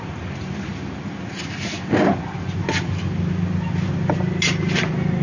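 Hands straining at the exposed variator and crankshaft of a Yamaha Mio Aerox 155 scooter, giving a short loud clunk about two seconds in and a few sharp metal clicks after it. The crankshaft will not turn, the stiffness behind the scooter's error 12, which the mechanic suspects lies in the piston.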